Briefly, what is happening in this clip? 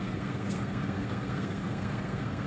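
Diesel locomotive idling while standing still: a steady engine drone with a constant hum that does not change in pitch or loudness.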